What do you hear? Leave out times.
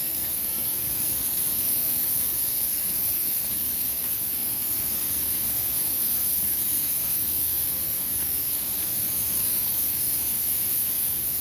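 Compressed-air paint spray gun hissing inside a paint spray booth, its air flow and the booth's ventilation making a steady rushing hiss with a faint constant hum.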